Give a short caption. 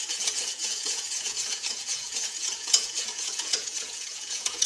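Wire whisk beating a thin milk mixture in a metal saucepan: a steady swishing.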